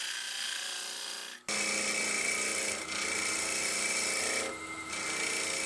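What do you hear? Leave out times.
Wood lathe running while a gouge cuts the spinning stem of a fir wood goblet: a steady motor hum under the hiss and scrape of the tool shaving the wood. The sound shifts abruptly a couple of times.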